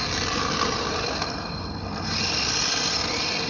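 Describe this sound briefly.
Electric RC drift car sliding around cones on asphalt.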